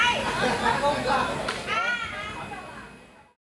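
A group of people's voices talking and calling out over one another, fading out toward the end.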